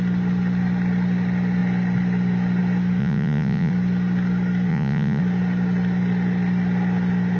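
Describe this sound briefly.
Fish tank pump humming steadily as a low, unchanging electric drone.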